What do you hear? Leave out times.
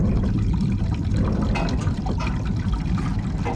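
Water rushing and gurgling through pipes, starting suddenly a moment in and carrying on as a loud, steady rush with small splashy accents.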